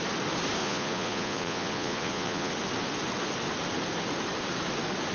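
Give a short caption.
Floodwater rushing through an open reservoir sluice gate and crashing into churning white water below: a loud, steady rush of water released from a lake in flood.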